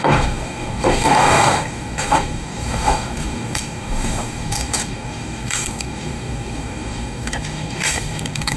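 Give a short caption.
Hands handling a new iPhone Xs and its packaging: scattered sharp clicks and taps.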